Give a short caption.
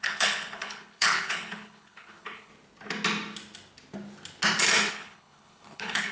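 Pliers clicking and scraping against a long steel bolt and its nut as they are worked by hand to tighten it through a wooden chair frame.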